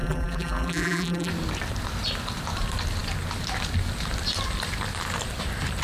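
Several cats chewing raw whole fish, making many small wet crunches and clicks, with a brief cat call about a second in.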